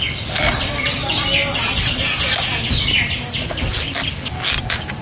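Taro stalks being cut and peeled against a bonti blade: about half a dozen crisp cuts, several close together in the second half, with birds chirping in the background.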